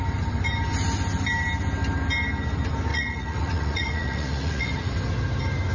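Amtrak GE Genesis P42DC diesel locomotive pulling out past at close range. Its V16 diesel engine makes a loud, rapidly pulsing low throb as it goes by, and the Amfleet coaches follow behind it.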